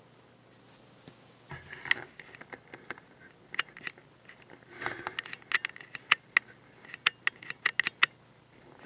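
A run of sharp, irregular clicks and taps, sparse at first and coming thicker and louder in the last few seconds, with some rustling.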